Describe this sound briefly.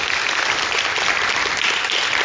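Audience applauding.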